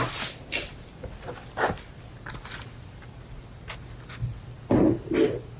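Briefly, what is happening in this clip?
Hands handling slime-making materials around glass dishes.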